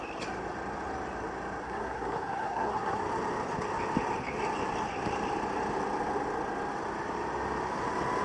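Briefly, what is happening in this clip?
Go-kart engine heard onboard, its pitch climbing on the straights and dropping off into the corners, lap after lap, over a hiss of wind and rushing air.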